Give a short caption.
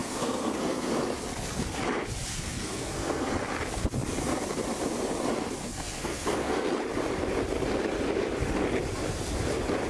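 A snowboard sliding and scraping over packed snow at speed, mixed with wind buffeting the microphone.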